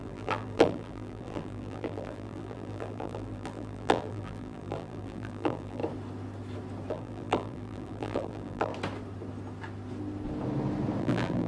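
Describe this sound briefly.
Scattered clicks and knocks of hard plastic as a 12-volt power socket is pushed and twisted against a motorcycle fairing panel's mounting hole, which is too small for it to go through.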